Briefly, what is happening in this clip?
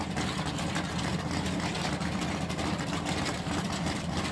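Offshore racing powerboat's engines running at low speed: a steady, even-pitched low drone.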